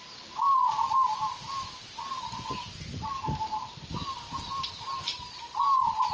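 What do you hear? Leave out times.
Zebra dove (perkutut) cooing.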